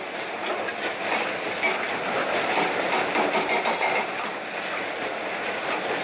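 New Holland Kobelco E305C hydraulic excavator at work, its diesel engine running under load while the bucket digs into broken quarry rock, making a steady, dense rumble and rattle.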